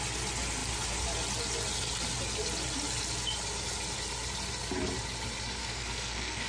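Red chile sauce poured through a mesh strainer into a pot of hot oil and frying onion, sizzling steadily.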